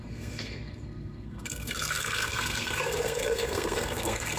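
Filtered water poured from a pitcher into an empty plastic Nutribullet blender cup. The pour starts just under one and a half seconds in and runs on steadily as the cup fills.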